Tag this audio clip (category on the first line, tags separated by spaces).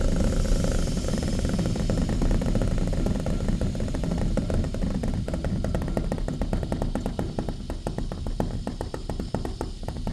Sound effects > Other mechanisms, engines, machines
steam boiler engine field-recording furnace machine mechanical